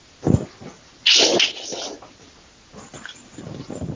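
Chalk writing on a blackboard: a faint tap, then a short scratching stroke about a second in that ends in a sharp tap. Near silence otherwise.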